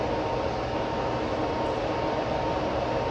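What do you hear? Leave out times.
Steady, unbroken noise from the cooling fans of lab test instruments, with a low hum and a faint high steady tone running through it.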